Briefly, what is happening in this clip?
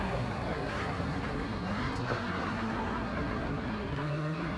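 Heavy articulated lorries' diesel engines running as they pull round a roundabout one after another, the engine notes rising and falling over a steady traffic and tyre noise.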